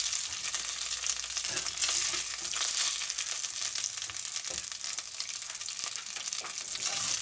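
Browned minced meat sizzling in hot fat in a cocotte while a slotted spatula scrapes and scoops it out, with scattered clicks of the spatula against the pot.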